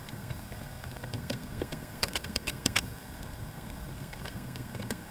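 Computer keyboard typing: a few scattered keystrokes and a quick run of about half a dozen key clicks near the middle, over a faint steady hum.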